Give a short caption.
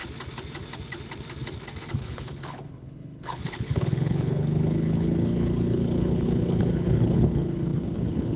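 Motorbike engine ticking over quietly.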